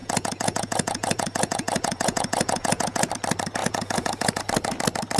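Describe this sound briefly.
Rudy Kouhoupt's Pioneer model engine, a two-stroke non-compression gasoline engine, running steadily with a rapid, even ticking of firing strokes and moving parts. It is warming up.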